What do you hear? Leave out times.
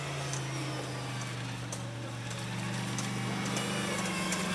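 Formula Offroad buggy engines revving hard as the cars climb a steep sand hill under full load.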